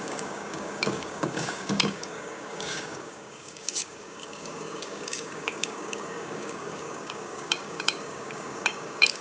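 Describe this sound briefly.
Wooden chopsticks and a serving spoon clicking and tapping against a pot as chicken thigh pieces are moved and bamboo shoots and carrot are added, over a faint steady hiss from the hot pot.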